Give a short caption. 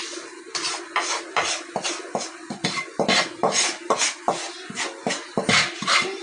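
A wooden spatula repeatedly scrapes and knocks against a frying pan and an aluminium pot as fried vegetables are scraped out into the rice. A steady low hum runs underneath.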